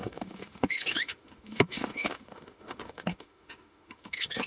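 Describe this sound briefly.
Books being handled and propped up on a wooden desk: pages and covers flapping and rustling in short scratchy bursts, with several knocks against the desktop.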